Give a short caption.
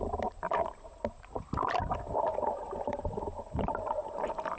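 Lake water heard from below the surface: a splash as the microphone goes under.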